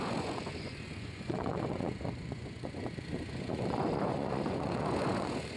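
Noise of a moving road vehicle: steady engine and road rumble, with a run of knocks or rattles about a second in.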